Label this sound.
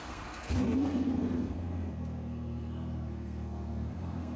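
car engine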